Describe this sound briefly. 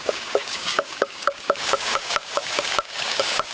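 Pork ribs frying in oil in a cast-iron pan: a steady hiss.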